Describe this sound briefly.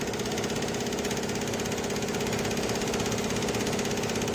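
Lejia multi-head computerized embroidery machine stitching at high speed, a steady mechanical running hum.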